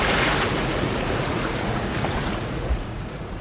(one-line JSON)
{"title": "頭城鎮大里里, Yilan County - Sound of the waves", "date": "2014-07-21 17:03:00", "description": "Sound of the waves\nZoom H6 MS mic", "latitude": "24.95", "longitude": "121.91", "altitude": "5", "timezone": "Asia/Taipei"}